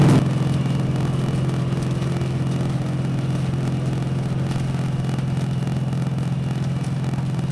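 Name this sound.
corn harvester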